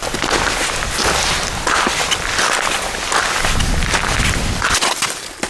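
Footsteps of a hiker walking over dry grass and stony ground, one step roughly every two-thirds of a second, with a low rumble on the microphone for a second or so near the middle.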